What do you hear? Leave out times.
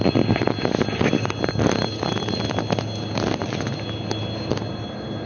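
Ivolga electric train pulling in alongside the platform and slowing.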